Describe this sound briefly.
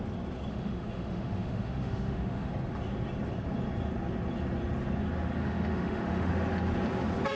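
Steady low engine drone of a road vehicle, heard from on board while it drives along a town street, with traffic around it and a horn tooting.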